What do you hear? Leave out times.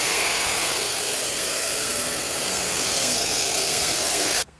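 Hand-held hair dryer blowing steadily close by as hair is dried.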